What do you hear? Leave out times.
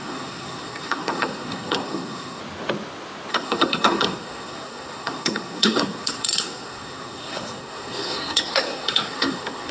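Spanners and a socket ratchet tightening large bolts and nuts on a steel tractor pump bracket.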